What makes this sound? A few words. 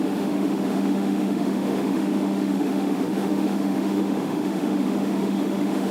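drilling rig engine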